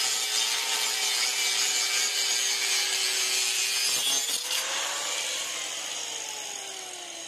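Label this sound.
angle grinder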